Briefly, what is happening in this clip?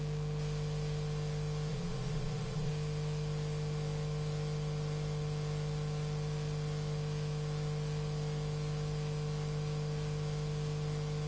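A steady, unchanging low hum with a fainter higher tone above it, and no other sound.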